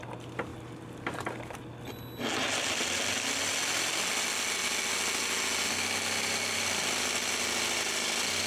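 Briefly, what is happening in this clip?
Cordless jigsaw cutting through tile.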